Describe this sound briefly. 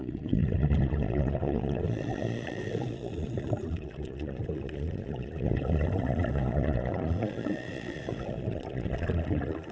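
Scuba regulator breathing heard underwater through a camera housing.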